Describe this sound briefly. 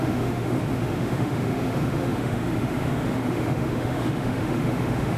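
A steady mechanical drone with a constant low hum, loud and unchanging throughout.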